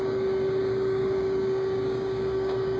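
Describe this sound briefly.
A steady machine hum with one clear constant tone and fainter higher tones over a low rumble.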